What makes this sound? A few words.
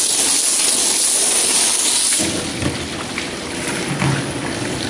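hose water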